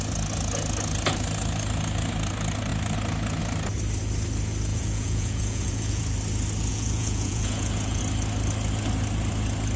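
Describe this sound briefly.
Mahindra 475 DI tractor's diesel engine running steadily, driving a multicrop thresher as it threshes groundnut plants. A few brief clicks sound over the hum.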